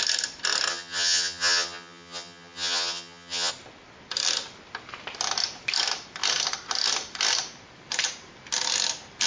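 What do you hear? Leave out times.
Rotary wafer selector switches of a Soviet Odyssey U-010 amplifier clicking through their detents as the metal knobs are turned. They make repeated short runs of sharp mechanical clicks, some in quick rattling trains, with brief pauses between turns.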